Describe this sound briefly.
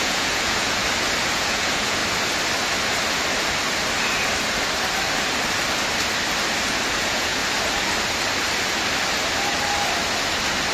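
Steady rain falling, an unbroken even hiss.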